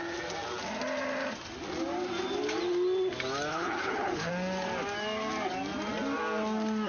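A herd of Cape buffalo calling: many overlapping low moos, each rising and falling in pitch.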